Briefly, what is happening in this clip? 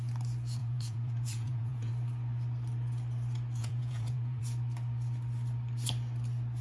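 Pokémon trading cards being flipped and slid against one another in the hands, with short papery clicks and rustles scattered through. A steady low hum runs underneath.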